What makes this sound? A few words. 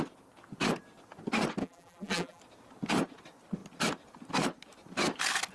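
cordless drill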